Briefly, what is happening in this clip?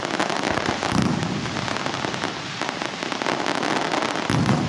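Aerial fireworks display: a dense, unbroken barrage of crackling and sharp bangs, with a few brief lulls.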